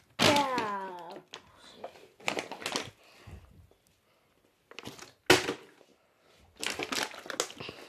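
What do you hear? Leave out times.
Partly filled plastic water bottle being flipped over and over onto a wooden surface: a dozen or so sharp thuds and clatters with gaps between, and the plastic crinkling as it is handled.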